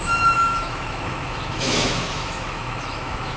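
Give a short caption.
Steady low background rumble.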